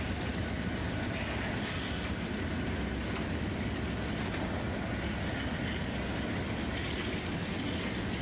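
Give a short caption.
Norfolk Southern freight train rolling slowly past at restricted speed.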